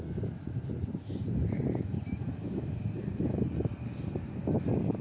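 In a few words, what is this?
train horn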